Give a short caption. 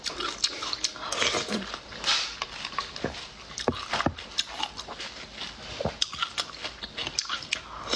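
Close-up eating of small snails in their shells: sucking the snails off a metal spoon and chewing, with frequent sharp clicks of shells and spoon against the jar.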